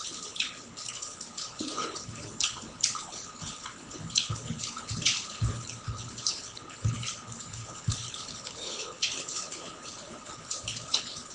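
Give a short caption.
Close-miked wet eating sounds: fingers squelching rice and gravy together on a steel plate, with chewing and lip smacks, as a steady run of irregular wet clicks and smacks.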